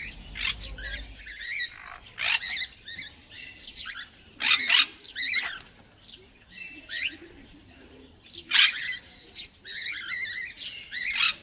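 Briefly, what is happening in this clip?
Animal calls in three parts.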